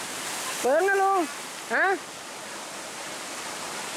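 Shallow stream running over rocks: a steady hiss of flowing water, with a man's voice calling out briefly twice about one and two seconds in.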